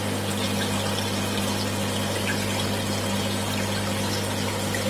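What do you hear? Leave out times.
Reef aquarium's water circulation: a steady trickling, pouring rush of water with a constant low hum underneath.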